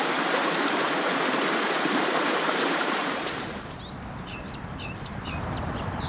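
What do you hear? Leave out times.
Shallow rocky creek flowing over stones.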